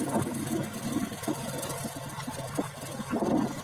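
Engine of a moving road vehicle running at a steady cruise, an even hum under wind and road noise.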